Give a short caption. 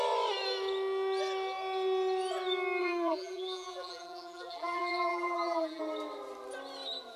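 A pack of wolves howling in chorus.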